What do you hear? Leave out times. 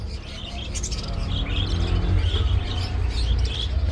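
Many small caged birds chirping together in a dense chatter of short high calls, over a low steady rumble.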